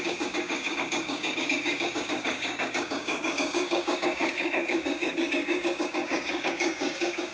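The built-in Dietz sound module of a G-scale D&RGW C-16 2-8-0 model steam locomotive playing rapid, even steam-exhaust chuffs through its small loudspeaker as the locomotive runs.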